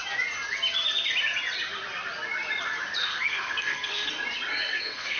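Several caged white-rumped shamas (murai batu) singing at once: dense, overlapping whistles, fast trills and sliding notes with no break.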